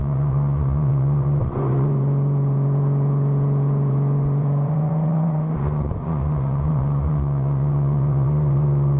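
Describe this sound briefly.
Nissan R33 Skyline's RB25DET turbocharged straight-six exhaust on the move, heard right at the tailpipe.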